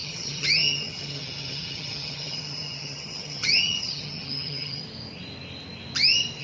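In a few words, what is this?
canary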